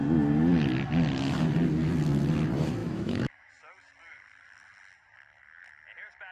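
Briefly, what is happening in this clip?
Motocross dirt bike engines revving up and backing off across a run of short, abruptly cut clips, with people's voices over them.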